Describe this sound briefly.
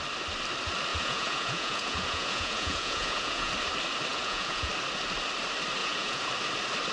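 Mountain stream rushing over rocks in a steady wash of water.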